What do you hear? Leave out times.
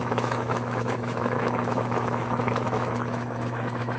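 A pot of paksiw, round scad in vinegar broth with long green chilies, boiling on the stove. The broth bubbles steadily over a constant low hum.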